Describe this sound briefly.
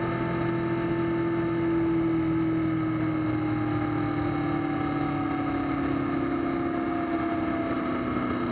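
Kawasaki ZZR1400's inline-four engine running at steady motorway cruising speed over rushing wind and road noise.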